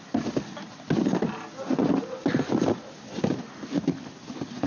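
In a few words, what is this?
footsteps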